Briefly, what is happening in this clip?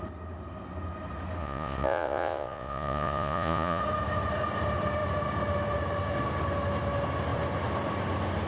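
A CSX intermodal freight train passing.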